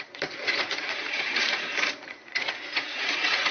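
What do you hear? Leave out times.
Plastic penguin-escalator fishing-game toy running: its motor-driven stairs and gears clatter with a rapid, unbroken run of plastic clicks.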